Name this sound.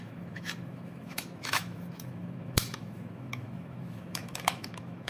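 pistol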